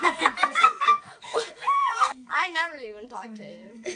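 A young girl laughing in quick snickering bursts that die down about halfway through into a long, drawn-out vocal sound with a slowly falling pitch.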